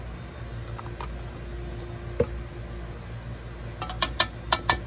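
A metal spoon clinks sharply against a stainless-steel sauté pan, once near the middle and then five or six times in quick succession near the end, over a steady low background hum.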